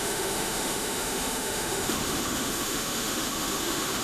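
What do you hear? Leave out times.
Vertical band saw running and ripping lengthwise through an old acacia log: a steady mechanical drone with a faint whine.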